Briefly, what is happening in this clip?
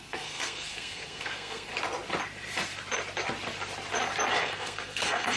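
Cardboard box being opened and handled by hand: rustling, scraping and tapping of cardboard flaps and packaging.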